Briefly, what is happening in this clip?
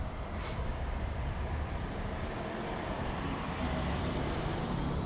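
Wind rumbling on a bicycle-mounted action camera's microphone during a ride.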